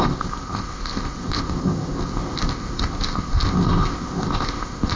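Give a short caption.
Windsurf board's hull knocking and slapping on light chop while under sail: irregular knocks and splashy ticks over a low rumble, with a faint steady high tone beneath.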